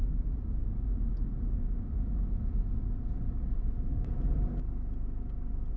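Steady road and engine rumble inside the cabin of a Mitsubishi Pajero (Montero) SUV on the move, with a faint steady hum over it. A couple of light clicks sound about four to five seconds in.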